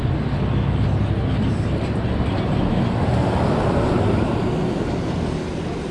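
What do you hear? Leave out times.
A car drives past close by.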